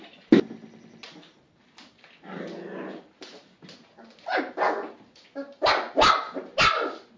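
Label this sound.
puppy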